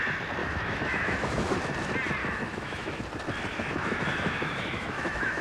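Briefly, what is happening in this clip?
Crows cawing in short, repeated calls that come in groups of several at a time.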